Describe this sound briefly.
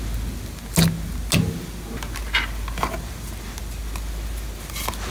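Hard plastic clicks and taps as an eyeshadow palette is handled.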